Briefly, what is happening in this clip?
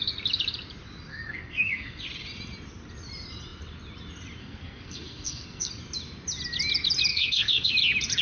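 Songbirds chirping and singing in quick trills, one phrase after another, over faint background noise.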